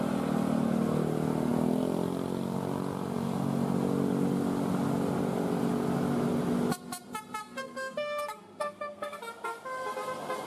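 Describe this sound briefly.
Heavy traffic and low bus engine noise.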